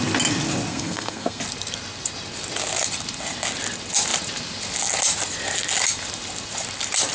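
Crisp cornmeal-crusted skin of a rotisserie-roasted chicken crackling and crunching as kitchen shears cut through it, in several sharp crunches spaced about a second apart.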